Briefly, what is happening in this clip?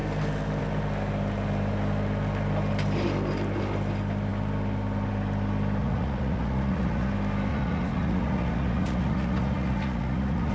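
Compact tractor engine running steadily while the tractor works the ground with its front loader.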